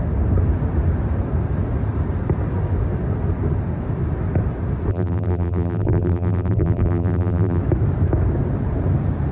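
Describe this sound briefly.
Distant aerial firework shells bursting: about ten sharp booms at irregular intervals, some in quick pairs, over a steady low rumble.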